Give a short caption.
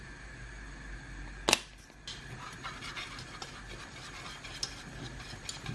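Wire whisk beating a batter in a ceramic bowl.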